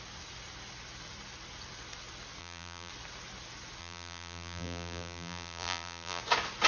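A steak searing in hot oil in a cast iron skillet, sizzling with a steady hiss. In the last two seconds sharp pops and crackles of spattering fat join in.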